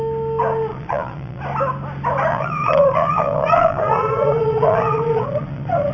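A pack of rabbit hounds baying on a rabbit's trail: overlapping short barks and chops, with two long drawn-out howls, one near the start and one around the middle. A steady low hum runs underneath.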